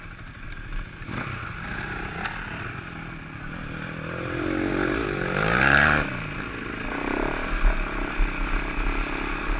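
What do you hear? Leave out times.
Enduro motorcycle engine revving up and down as it climbs a rough dirt trail, with the bike rattling over the ground and wind buffeting the helmet-camera microphone.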